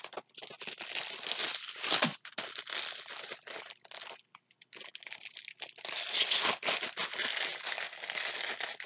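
Plastic packaging crinkling in irregular bursts as a rolled diamond painting canvas is slid out of a grey mailer bag. There is a short pause about halfway through, and the rustling is louder after it.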